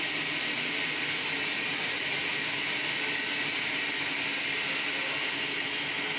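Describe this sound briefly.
Horizontal band sawmill running, its blade cutting timber on the trolley carriage.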